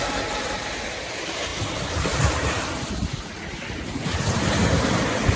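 Small ocean waves breaking and washing up a sandy beach, with wind rumbling on the microphone.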